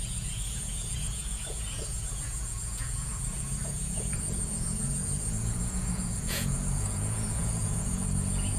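Insects chirring in a steady, high, even drone over a low steady rumble, with one sharp click about six and a half seconds in.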